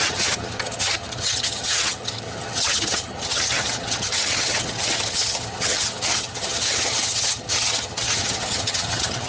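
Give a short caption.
Thin plastic packaging wrap crinkling as it is handled.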